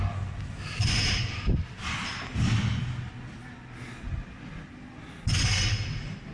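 Loaded barbell with bumper plates dropping onto the gym floor during deadlifts: two loud thuds with a short clatter, about half a second in and near the end, with a sharper knock and quieter knocks between.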